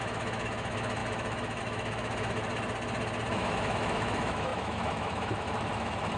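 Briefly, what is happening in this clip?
Mercedes-Benz fire engine's diesel engine running steadily close by.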